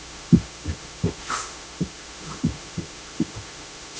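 A series of soft, dull thumps at uneven intervals, roughly two a second, with a faint brief rustle about one and a half seconds in.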